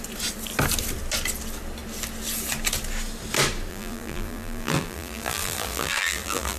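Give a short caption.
Crinkling and tearing of a plastic trading-card pack wrapper in gloved hands, with scattered light clicks of cards being handled.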